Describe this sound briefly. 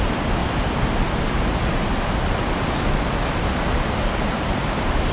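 Steady, even rushing of fast-flowing creek water.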